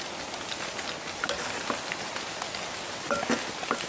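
Wooden spoon knocking lightly against a cast-iron Dutch oven while ladling stew, a handful of soft scattered clicks. The two loudest, late on, carry a brief ring.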